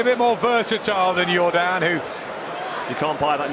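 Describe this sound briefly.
A man's voice, apparently the broadcast's ringside commentary, talking in two stretches over a steady background of arena noise, with a few brief sharp knocks.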